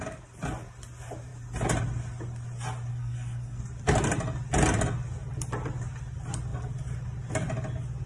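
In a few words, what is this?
tongs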